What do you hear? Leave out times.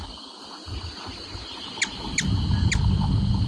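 Outdoor evening ambience.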